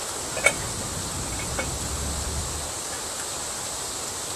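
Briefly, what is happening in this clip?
Aerosol can of ether starting fluid sprayed into the engine's intake.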